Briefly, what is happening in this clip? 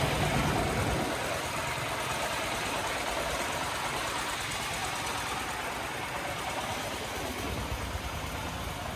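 Single-cylinder diesel engine of a loaded công nông three-wheeled farm truck running steadily as it drives, with road and wind noise.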